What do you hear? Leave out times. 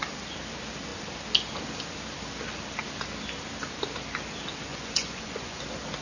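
A child chewing slices of kiwi fruit: faint wet mouth sounds and squishes with scattered sharp clicks.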